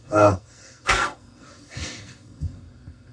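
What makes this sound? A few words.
breathing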